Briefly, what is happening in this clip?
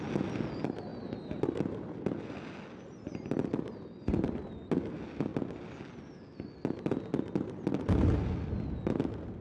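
Aerial fireworks shells bursting one after another.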